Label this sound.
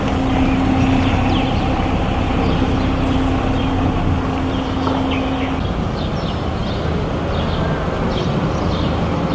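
traffic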